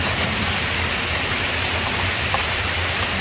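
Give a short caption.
Steady, even outdoor hiss with a few faint clicks.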